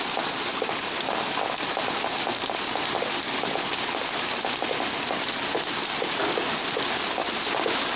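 Heavy rain pouring onto a swimming pool's water: a steady hiss with many separate drops plopping on the surface.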